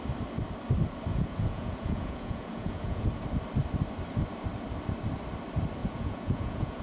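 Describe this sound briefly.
1999 Whirlpool ACM052XJ0 5,000 BTU window air conditioner switched on: a few clicks from its control knob.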